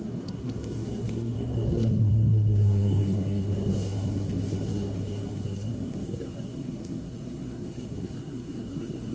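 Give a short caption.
Steady low road rumble beside a highway.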